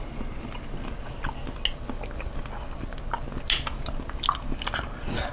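Close-up chewing and wet mouth sounds of people eating seafood boil, with short scattered clicks and smacks; the sharpest click comes about three and a half seconds in.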